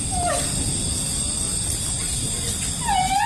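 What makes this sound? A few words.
wail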